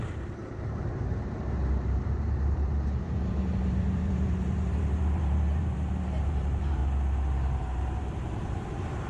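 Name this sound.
tractor engine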